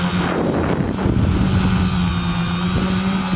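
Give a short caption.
Tricopter's three brushless motors (2210N 1000kv) and 9047 propellers buzzing in flight, a loud steady hum whose pitch rises and dips several times as the throttle changes, heard from the onboard camera.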